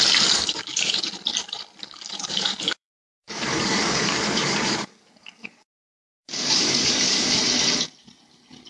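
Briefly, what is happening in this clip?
Sliced sausage sizzling as it fries in oil in a pan on a gas stove. It comes in several stretches that start and cut off abruptly, with short silences between them.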